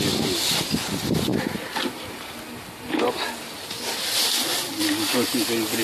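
Dry straw rustling and swishing as a pitchfork spreads it, in a few separate strokes.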